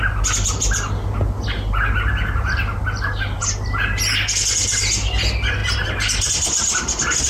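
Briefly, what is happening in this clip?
Garden songbirds chirping and chattering in a dense, busy chorus that comes in bursts with short pauses.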